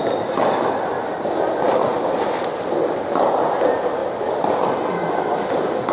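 Three sharp knocks, each ringing briefly in a large indoor sports hall, over a steady murmur of background voices.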